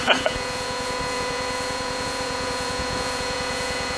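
A short laugh over the aircraft radio, then near silence with only a faint steady electrical hum on the line.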